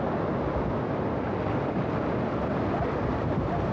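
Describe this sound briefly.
Sea surf washing in over rocks and sand in shallow water, a steady rush of waves.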